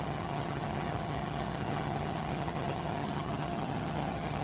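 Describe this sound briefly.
Light aircraft's engine and propeller droning steadily, heard from inside the cockpit cabin, holding one constant pitch as in level cruise.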